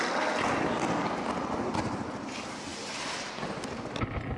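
Skateboard wheels rolling on the concrete wall of a large pipe, an echoing roar that is loudest at the start and fades, with a few knocks near the end.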